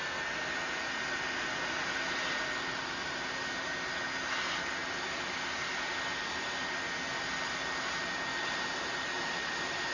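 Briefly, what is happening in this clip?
Electric heat gun running steadily, its fan blowing with a high whine as it heats a clear plastic strip to soften it.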